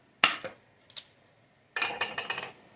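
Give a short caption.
Sharp metal knocks and clinks, about a dozen at uneven gaps, from a six-cavity bullet mold being worked by hand: the sprue plate knocked aside and the mold opened and tapped so the cast lead bullets drop into a bucket of quench water.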